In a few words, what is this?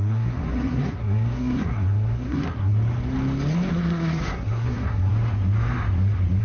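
car engine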